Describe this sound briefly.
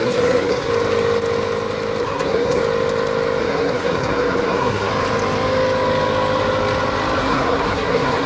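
Mobile soil screener running, its engine driving the agitator that shakes the steel mesh deck, with a tracked excavator's engine working alongside as hardcore is tipped on and rattles across and through the screen.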